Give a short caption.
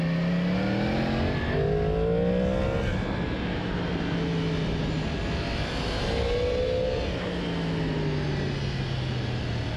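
Yamaha MT-10's crossplane inline-four engine on its stock exhaust, running under load and revving up and down: its pitch climbs under acceleration and drops back at gear changes or when the throttle is eased, several times over.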